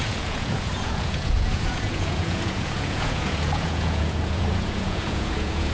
Soundscapes > Urban
cars on the street